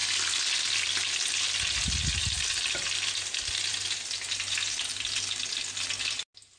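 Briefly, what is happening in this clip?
Sliced garlic, green chili, dried red chilies and cumin seeds sizzling in hot oil in a frying pan as a tadka is fried, stirred with a spoon.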